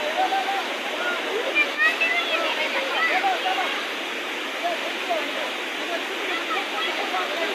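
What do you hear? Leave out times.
Torrent of water rushing over a rocky mountain path, a steady noise throughout. Voices call over it.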